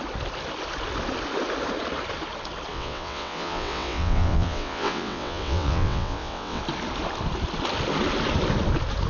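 Small sea waves washing and splashing against a rocky reef at the water's edge, with wind buffeting the microphone in gusts, the strongest about four seconds in.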